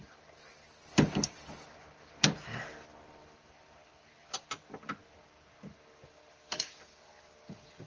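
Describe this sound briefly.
A handful of sharp, irregularly spaced knocks and clicks.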